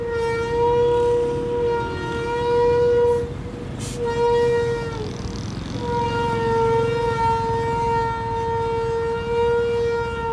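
A vehicle horn held in long steady blasts, cut off briefly twice, over the low noise of engines in slow traffic.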